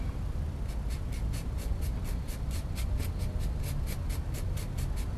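Small stiff paintbrush dry-brushing red paint onto a textured diorama brick wall: faint, quick scratchy strokes, about four or five a second, for several seconds, then stopping near the end.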